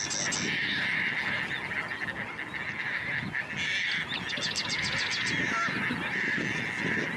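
Waterbirds calling in the background, honking and chattering like geese or ducks, with a fast run of short high notes about halfway through.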